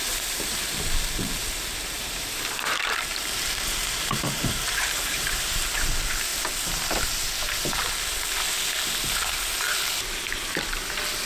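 Food frying and sizzling in a pan: a steady hiss with scattered clicks and knocks, likely a utensil against the pan.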